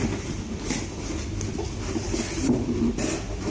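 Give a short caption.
Cardboard being handled.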